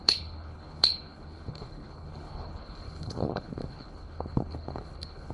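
Two sharp clicks from a Benchmade folding pocket knife being opened and handled, about a second apart near the start, then a run of lighter clicks and crinkles as the blade goes to the plastic wrapping, over a steady low hum.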